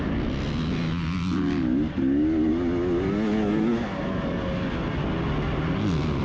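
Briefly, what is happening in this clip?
Off-road dirt bike engine under hard riding, its pitch repeatedly climbing and dropping as the rider works the throttle and shifts.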